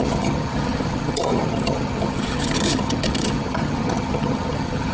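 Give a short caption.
Steady hum of the workshop with a few light clicks and knocks of a tool and small parts being handled.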